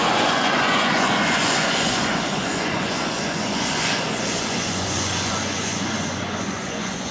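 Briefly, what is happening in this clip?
Turbine jet engines of a large RC Concorde scale model running at high power in flight, a steady jet roar that fades gradually as the model flies away.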